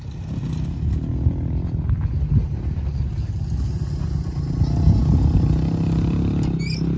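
Dirt bike engine running steadily as the rider crosses the dirt track, fading in at the start and getting a little louder about five seconds in.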